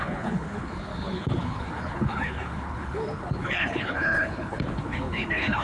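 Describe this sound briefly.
Indistinct shouts and calls of players across a football pitch. A few sharp thuds of a football being kicked stand out.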